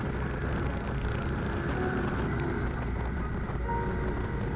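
Adventure motorcycle riding, its engine running under a steady, loud rush of wind on the microphone.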